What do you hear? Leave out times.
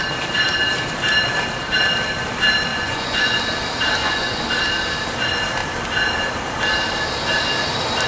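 GO Transit bi-level passenger coaches rolling slowly past on steel wheels.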